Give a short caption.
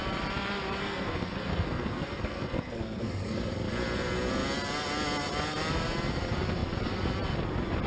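Racing kart engine at high revs under racing load, its pitch climbing again and again as the kart accelerates and dropping back as it slows.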